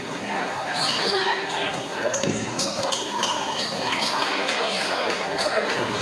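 Basketball court sound on a hardwood floor: a ball bouncing and sneakers squeaking in short high chirps, over voices in a large hall.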